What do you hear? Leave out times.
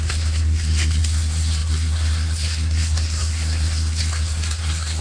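Jets of a ground-level plaza fountain splashing and pattering onto wet paving stones, with a steady low rumble underneath.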